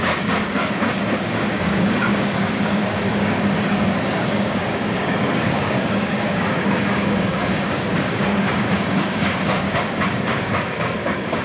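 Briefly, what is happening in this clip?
Covered hopper cars of a freight train rolling past, steel wheels clicking rapidly over the rail joints.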